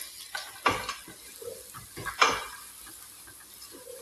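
Wooden spoon stirring and scraping a frying onion-and-spice masala around a metal pot. Several sharp scrapes, the loudest about a second and two and a half seconds in, sit over the low sizzle of the frying masala.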